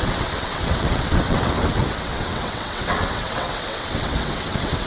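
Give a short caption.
Strong storm wind blowing, buffeting the microphone with a gusty low rumble over a steady rushing hiss.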